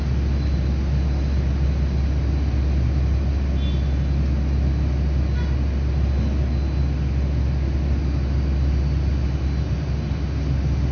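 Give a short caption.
The engine of a heavy machine running steadily, with an even, low rumble.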